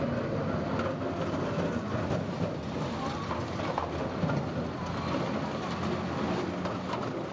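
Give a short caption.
Armoured police car's engine running as its front clearing blade pushes through a street barricade, with crunching, scraping and clattering of metal panels and debris.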